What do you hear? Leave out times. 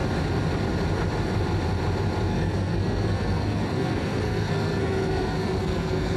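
Diesel locomotive engine running steadily, heard from inside the cab as the train moves slowly along the track.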